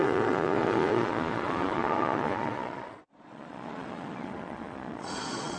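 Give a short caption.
Street traffic with a Tosaden streetcar and cars passing close by, with a steady pitched hum in the noise.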